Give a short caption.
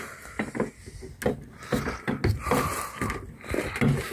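Hands working at a camper van's side window fittings: irregular clicks and knocks, with a couple of short stretches of scraping or rubbing.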